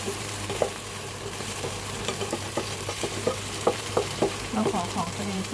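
Oyster omelette batter with shrimp and egg sizzling in oil in a nonstick frying pan, with a spatula scraping and knocking against the pan at irregular intervals. A few brief pitched sounds come in around four and a half seconds in.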